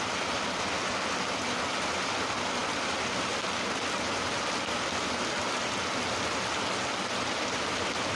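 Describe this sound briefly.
Heavy rain falling steadily, a dense, even hiss that does not rise or fall.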